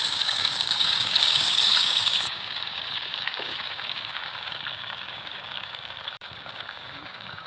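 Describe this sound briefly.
Snakehead fish slices sizzling as they shallow-fry in hot oil in an iron pan.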